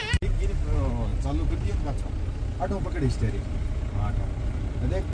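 Steady low rumble of a Mahindra vehicle's engine and road noise heard inside the cab while it is being driven, starting after an abrupt cut about half a second in, with people talking over it.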